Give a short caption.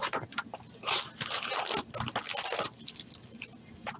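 Foil wrappers of NBA Hoops basketball card packs crinkling and tearing as they are ripped open by hand, in uneven bursts with short pauses; the packs are stubborn and don't want to open.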